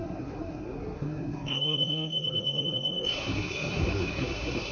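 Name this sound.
train door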